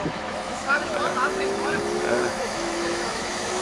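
Engine of a wheel loader running close by, with a steady whine that begins about a second in.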